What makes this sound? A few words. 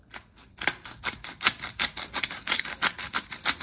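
frying food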